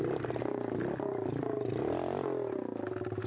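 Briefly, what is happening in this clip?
A 110cc four-stroke pit bike engine revving, its pitch rising and falling as the throttle is worked over a rough trail.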